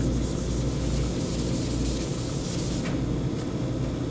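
Soft rubbing on a whiteboard as drawn marker lines are wiped off, over a low steady room hum.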